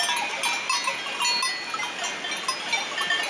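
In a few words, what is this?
goat bell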